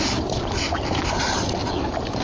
Dyrehaven horseshoe waltzer
The Dyrehaven hosts a lot of very old trees, a flock of freely straying deer and some waltzer dancing horses.
Region Hovedstaden, Danmark